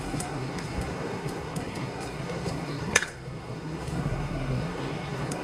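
Plastic spoon stirring thick fruit custard in a pot, with small clinks against the pot, over a steady background hum. A single sharp click comes about three seconds in.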